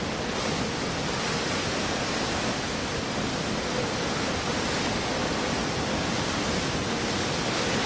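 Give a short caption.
Typhoon-force wind and driving rain.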